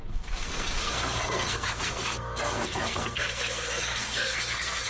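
Compressed-air blow gun blowing out the passages of a bare engine block: a steady hiss of escaping air, broken by a brief pause about halfway through.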